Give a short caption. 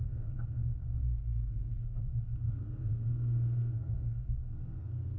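BMW X1 xDrive18d's diesel engine running as the car drives over snow, its pitch rising and falling several times with the throttle over a heavy, steady low rumble.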